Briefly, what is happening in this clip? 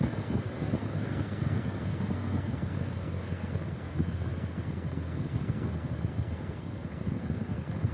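Motorcycle engine running at road speed under heavy wind rush and buffeting on the microphone.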